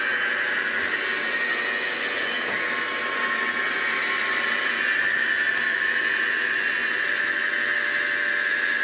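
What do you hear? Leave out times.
CNC mill spindle turning a boring bar through a cylinder of an aluminium Lotus 910 engine block, opening the bore for oversized liners: a steady machine whine with high squealing tones.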